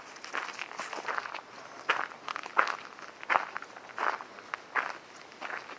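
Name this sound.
footsteps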